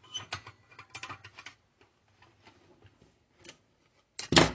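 Small hand tools handled on a wooden tabletop: scattered light clicks and taps, then a single louder knock near the end.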